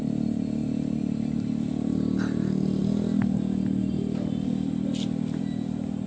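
Domestic cat purring steadily, a low continuous rumble, while its head and neck are stroked. The purr cuts off abruptly near the end.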